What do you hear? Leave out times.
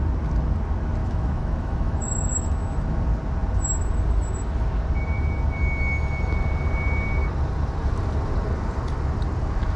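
Steady low rumble of road traffic.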